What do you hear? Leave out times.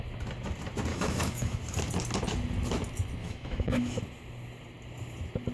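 A husky-type dog moving about right at the microphone: irregular clusters of metallic jingling, like collar tags, and fur and paw scuffs, with quieter gaps between.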